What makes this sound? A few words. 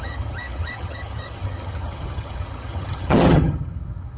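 boom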